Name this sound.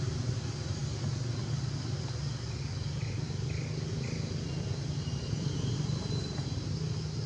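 engine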